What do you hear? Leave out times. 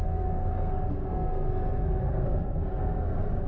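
Kubota SVL95-2s compact track loader's diesel engine running steadily as the machine drives, heard from inside the cab: a constant low drone with a steady hum over it.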